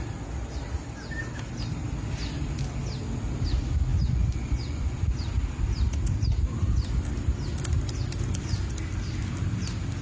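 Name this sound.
bird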